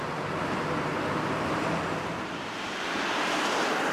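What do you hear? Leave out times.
Road traffic: motor vehicles passing one after another, with three louder pass-bys where engine and tyre noise swells and fades away.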